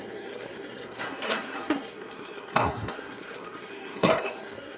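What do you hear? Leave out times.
Electric food steamer running with a steady hiss, while a metal cake tin and the steamer's clear plastic lid are handled in a few sharp clattering knocks.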